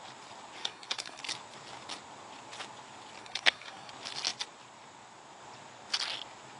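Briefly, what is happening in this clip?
Pieces of cut sugarcane stalk knocking and clattering against each other as they are tipped out and handled, in short, sharp, irregular clicks, over a steady high insect buzz.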